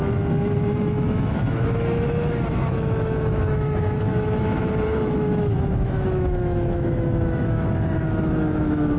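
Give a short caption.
2008 Suzuki GSX-R600's inline-four engine at high revs under race riding, its pitch rising and falling through the corners, with a few abrupt drops in pitch as it changes gear. A dense low rush of wind and road noise runs under it.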